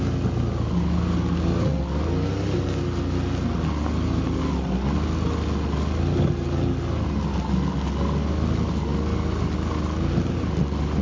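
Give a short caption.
Brush cutter engine running hard, its pitch wavering up and down as the chainsaw-chain cutting head slashes through grass and leafy weeds, with a few sharp knocks.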